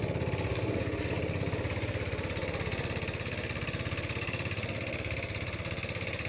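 Small fishing boat's engine running steadily, with a fast even pulse.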